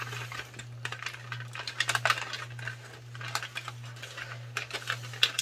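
Fingers picking at and prying open a perforated cardboard door on a chocolate advent calendar, a run of small scratchy clicks and crackles of card. A steady low hum runs underneath.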